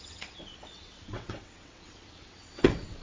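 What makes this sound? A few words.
stand mixer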